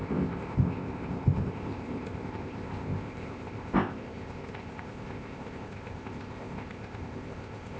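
Onions and mashed black beans sizzling steadily in a frying pan, with a faint steady hum underneath and one sharp click about three and a half seconds in.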